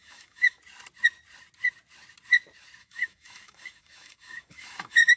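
Bow drill in use: the wooden spindle squeaks high in the fireboard at each bow stroke, about one and a half strokes a second, with a quick burst of strokes near the end.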